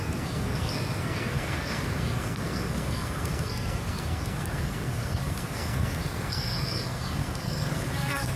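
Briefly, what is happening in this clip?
Outdoor ambience of insects buzzing.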